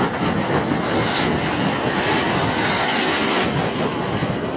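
JR West Special Rapid Service electric multiple unit passing at speed through a station: a steady rush of wheels on rails that drops away suddenly about three and a half seconds in as the last car goes by.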